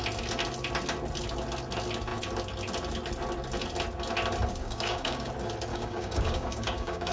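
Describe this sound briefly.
Water-purifier faucet running a steady stream of water into a stainless steel sink. The new filters are being flushed, which the installer says takes 20 to 30 minutes until the first black water runs clear.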